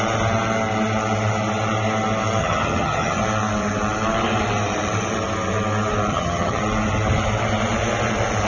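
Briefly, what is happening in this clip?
Manned multirotor air bike in flight: its several propellers and motors make a loud, steady buzz of many layered tones.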